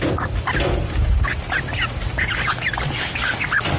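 Several hens giving many short, quick clucks and chirps while they feed at a bowl, with a brief low rumble about a second in.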